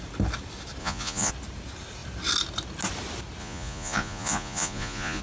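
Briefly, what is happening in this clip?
Hard plastic 3D-printed model being handled on a tabletop: irregular sharp clicks, taps and light knocks as it is gripped, turned over and set down.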